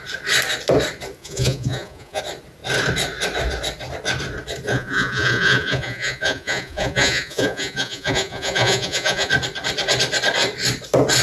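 A metal-tipped scratching tool scraping the coating off a paper lottery scratch card in quick, short, repeated strokes.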